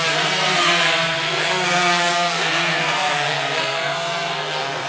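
Several racing motorcycle engines running at high revs, their pitch rising and falling as the bikes accelerate, shift and pass.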